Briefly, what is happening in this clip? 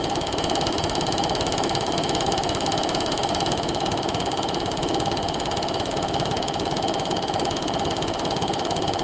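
An 8mm film projector running.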